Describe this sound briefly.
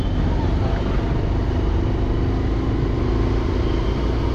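Motorcycle riding slowly along a town street: a steady low rumble of engine and wind on the bike-mounted microphone.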